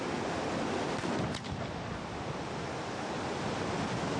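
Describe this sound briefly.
Aerial fireworks.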